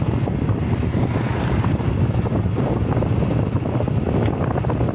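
Motorcycle engine running while riding along, with wind buffeting the microphone.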